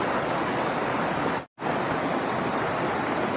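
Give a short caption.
Shallow rocky stream running steadily over stones and small cascades, a continuous rushing and splashing of water.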